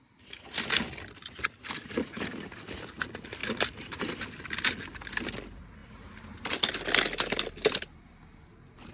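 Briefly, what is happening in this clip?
Small toy trains clattering and clinking against each other as a hand rummages through a plastic tub full of them, in several rattling bursts with short pauses between.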